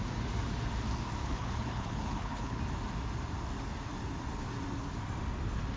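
Road traffic noise: a motor vehicle running close by, a steady low rumble with no distinct events.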